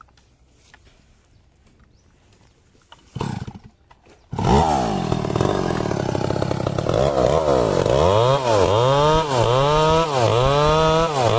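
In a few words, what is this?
chainsaw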